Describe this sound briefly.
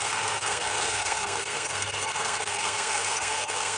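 Tender tamarind leaves sizzling in oil and a little water in a nonstick kadai, with a spatula stirring and scraping them against the pan.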